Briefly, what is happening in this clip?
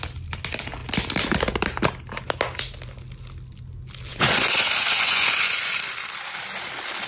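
A plastic bag of hard wax beads being torn open and crinkled, with many sharp crackles.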